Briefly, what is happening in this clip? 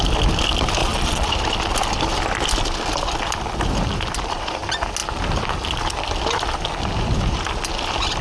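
Mountain bike rolling fast down a gravel and dirt road: a steady rush of wind on the microphone, with the tyres crunching over gravel and the bike rattling over bumps in many small clicks and knocks.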